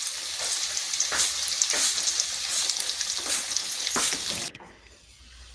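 Stuffed bitter gourds sizzling in hot oil in a steel karahi, with scattered small pops; they are almost done frying. About four and a half seconds in, the sizzle cuts off abruptly to near silence.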